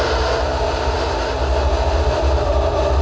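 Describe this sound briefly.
A dense, steady rumbling noise with a deep hum underneath, with no distinct separate events.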